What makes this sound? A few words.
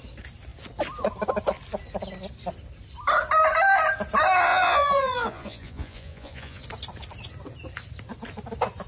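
rooster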